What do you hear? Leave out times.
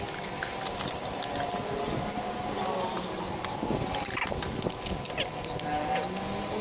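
Sparse metal clicks and clinks from rice cooker parts and tools being handled during disassembly.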